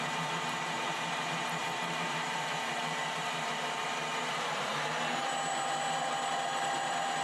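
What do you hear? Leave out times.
Metal lathe running with a steady motor and gear whine.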